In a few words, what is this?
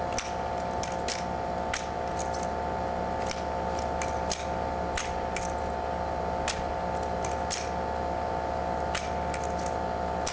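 drill rifle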